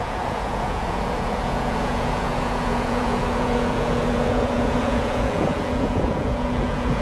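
A vehicle running steadily: an even mechanical drone with constant hum tones, a low hum joining about one and a half seconds in.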